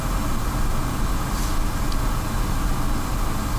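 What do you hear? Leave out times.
Steady low background rumble.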